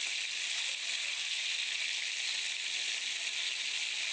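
Whole fish frying in hot oil in a pan: a loud, steady sizzle.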